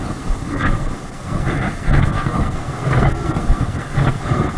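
Wind and movement rumble on a body-worn camera microphone, with irregular low thumps roughly once a second.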